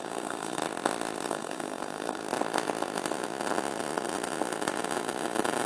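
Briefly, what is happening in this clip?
MIG welding arc on 1/4-inch steel plate under C25 argon/CO2 shielding gas, with the wire fed at 325 inches per minute at 21 volts: a continuous crackling sizzle.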